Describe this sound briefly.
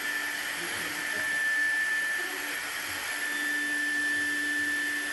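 Electric air pump running steadily, blowing air into an inflatable pool: a steady motor whine over a rush of air, swelling slightly in loudness now and then.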